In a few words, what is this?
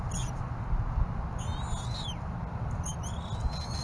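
bald eaglet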